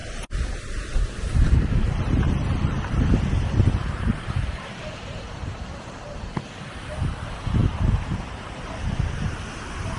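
Wind buffeting the microphone in uneven gusts, a low rumble over a steady hiss, with a single sharp click just after the start.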